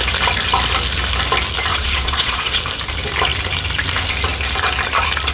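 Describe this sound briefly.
Buttermilk-battered chicken pieces deep-frying in a pot of hot oil: a steady sizzle, with a few light clicks of metal tongs as pieces are lifted out.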